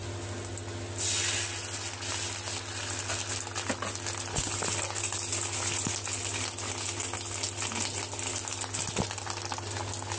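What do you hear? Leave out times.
Egg frying in oil on a flat iron tawa.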